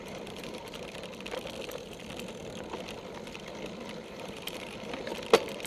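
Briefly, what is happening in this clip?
Cyclocross bike riding over rough dirt and grass: steady tyre and drivetrain noise, broken by scattered sharp knocks and rattles as the bike hits bumps.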